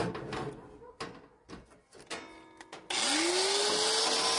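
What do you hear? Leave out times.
Scattered clicks and knocks of handling.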